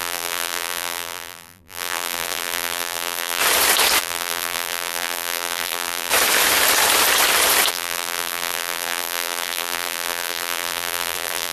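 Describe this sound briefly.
Heavy rain falling, a dense steady hiss flecked with sharp drop hits.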